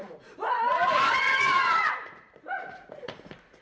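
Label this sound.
scream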